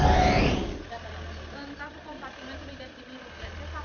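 A short, loud whoosh rising in pitch from a news logo intro, then a steady low hum from an idling vehicle engine with faint voices.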